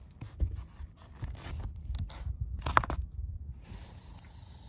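Scraping and clicking as cooked lamb chops are handled on a wire grill rack and moved onto a paper plate, with one louder scrape about three seconds in. A steady soft hiss then takes over.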